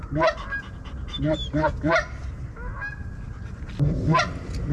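Goose honking: a run of short, sharp honks in the first two seconds or so, a lull, then two more honks near the end.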